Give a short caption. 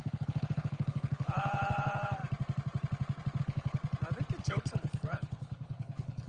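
Small gas engine of a tracked motorized snowboard running under throttle, its sound sagging and picking up again a few times. This machine only reaches about half speed before it bogs out, which the owner suspects is the choke or a fault left by earlier wiring damage.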